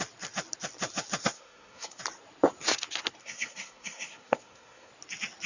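Quick, irregular taps of typing on a smartphone's touchscreen keyboard, in runs of several taps a second broken by short pauses.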